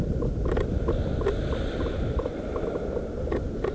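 Loud, steady rumbling noise on a gun-mounted camera's microphone as the player moves, with several sharp clicks scattered through it.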